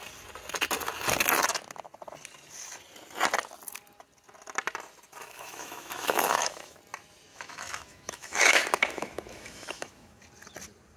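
Hockey stick blade and sneakers scraping and scuffing on an asphalt driveway, close to the microphone, in four gritty bursts a few seconds apart with small clicks between.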